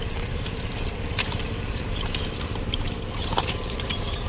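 Wet mud squelching and crackling in scattered small clicks as hands pick through a mud-laden fishing net, over a steady low rumble.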